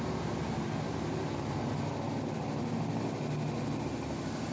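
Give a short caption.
Chiltern Railways diesel multiple unit moving along the platform.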